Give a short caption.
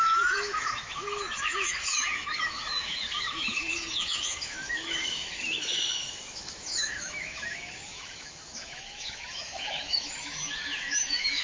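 Many birds calling at once: a dense chorus of overlapping chirps, trills and short whistles throughout, with no one call standing out for long.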